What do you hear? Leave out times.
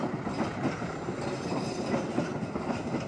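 Passenger train hauled by a CC206 diesel locomotive rolling past: the coaches' wheels clatter over the rail joints in many quick clicks.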